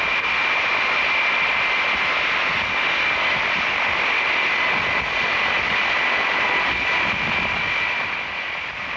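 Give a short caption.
Turbine helicopter running on the ground with its rotor turning.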